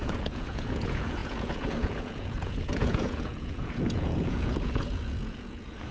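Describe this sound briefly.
Norco Sight A2 full-suspension mountain bike being ridden on dirt singletrack, picked up by a GoPro's microphone.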